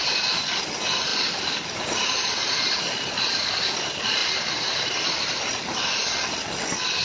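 Electric angle grinder with an abrasive disc grinding into a block of andesite, hollowing out the bowl of a stone mortar. A continuous high screeching of disc on stone that swells and eases over and over as the grinder is worked across the hollow.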